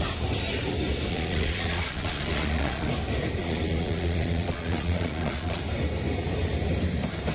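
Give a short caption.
Freight train rolling past close by, its wheels clattering over the rails, with a dense, loud rumble.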